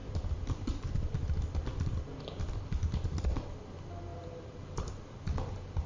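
Computer keyboard typing: irregular key clicks as a web address is typed, with a short lull about two-thirds of the way through.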